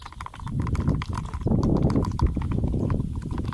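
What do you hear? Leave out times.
A thin stick stirring a thick fish-bait mixture in a cut-down plastic jug, clicking and knocking quickly against the plastic.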